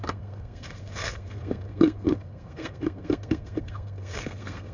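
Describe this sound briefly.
Freezer frost being bitten and chewed.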